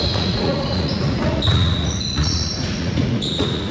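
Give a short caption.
Live basketball play in a gym: a basketball bouncing on the hardwood a few times, with many short high squeaks from sneakers on the court and players' voices in an echoing hall.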